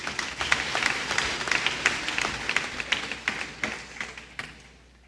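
Crowd applause: many hands clapping, starting strongly and dying away about five seconds in.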